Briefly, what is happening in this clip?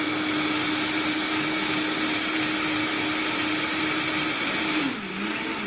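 Vitamix blender motor running, puréeing chunky grilled vegetables and cilantro into salsa.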